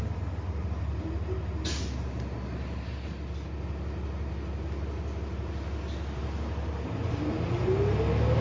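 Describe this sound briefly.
Inside the cabin of a New Flyer Xcelsior XD40 diesel bus with a Cummins L9 engine and Allison B400R transmission.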